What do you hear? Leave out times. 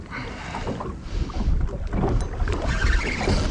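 Wind buffeting the microphone and sea water lapping and slapping against a small boat's hull, in an uneven wash with scattered splashy knocks.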